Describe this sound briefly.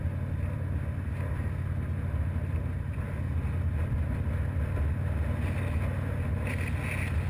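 Harley-Davidson V-twin motorcycle engine running at a steady cruising pace, with wind noise on the microphone.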